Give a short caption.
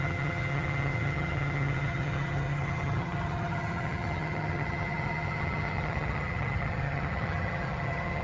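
Fishing boat's engine running steadily: an unbroken low drone with a steady high whine over it.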